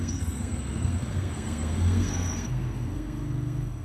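Low, steady rumble of motor traffic, with a faint thin high whine over the first part.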